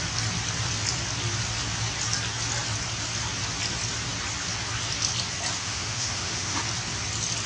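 Steady rain falling on forest foliage, an even hiss with scattered small drop taps, over a low steady hum.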